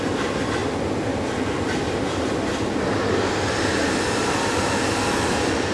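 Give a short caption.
Steady mechanical hum and hiss of a large workshop's ventilation.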